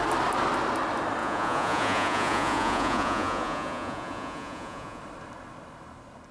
Soundscapes > Nature
Two cars passing by on a street, captured from roadside perspective.
cars, driving, passing, road, street, traffic, transport, vehicles